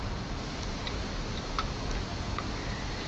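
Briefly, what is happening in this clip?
A few faint, short clicks at uneven intervals over a low, steady background hum.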